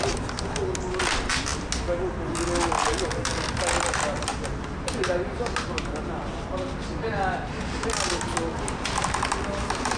Roma, IT, Testaccio - Climbing the Big Bambú structure
Climbing the Big Bambú structure by Doug + Mike Starn @ MACRO Testaccio - TASCAM DR-2d, internal mics
Roma, Italy, 20 November